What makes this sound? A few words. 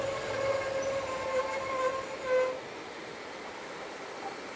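train whistle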